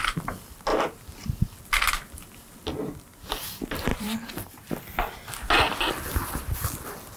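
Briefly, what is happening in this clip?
Quilted fabric pouch lined with fusible fleece being folded and shaped by hand on a cutting mat: scattered soft fabric rustles and small knocks.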